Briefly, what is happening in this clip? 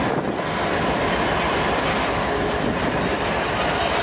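Two GE Evolution-series diesel-electric freight locomotives, whose GEVO-12 V12 engines run steadily under load as they pull a long freight train away from a standstill. Wind noise is on the microphone.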